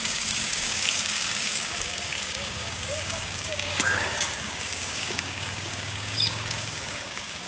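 Marinated chicken pieces sizzling in a hot, steaming clay pot: a steady hiss with scattered crackles and pops.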